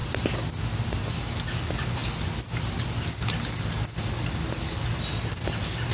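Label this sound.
chirping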